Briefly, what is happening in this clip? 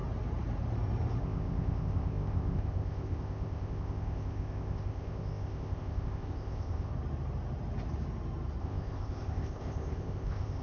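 Inside a moving city bus: steady engine drone and road noise, heaviest in the low end.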